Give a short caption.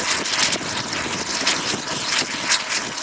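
Tractor diesel engine running steadily under heavy load, pulling a deep-set multi-furrow plough, with wind buffeting the microphone.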